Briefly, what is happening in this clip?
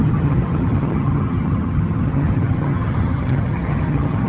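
Road traffic heard from a motorcycle moving in the flow: engines running with a steady road noise.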